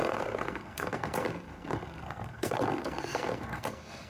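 Two plastic Beyblade spinning tops whirring in a plastic stadium and clacking sharply against each other about four times.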